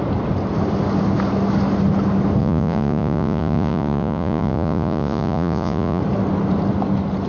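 Wind buffeting the microphone over the wash of waves, with a steady low hum from about half a second in until near the end.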